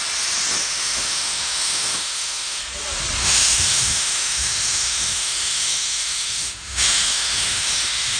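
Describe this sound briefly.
Steam locomotive Robert Dollar Co. No. 3 hissing steadily as it leaks steam by its cylinders.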